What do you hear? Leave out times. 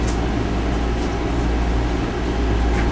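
A steady low mechanical hum, with a few faint clicks of a fork against a plate.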